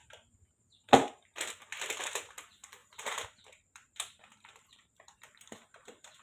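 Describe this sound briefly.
Cardboard milk-powder carton and the foil sachet inside being handled and opened: irregular crinkling and rustling.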